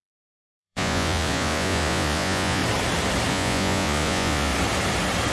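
Waterfall: a steady rush of falling water, cutting in abruptly about half a second in after silence.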